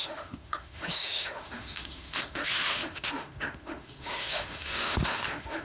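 Chickens clucking and squawking in short bursts, with a sharp knock about five seconds in.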